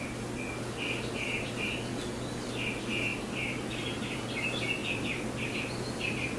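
A small bird chirping over and over in quick, short notes, with a faint steady hum underneath.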